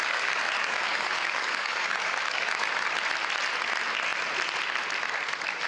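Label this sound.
applause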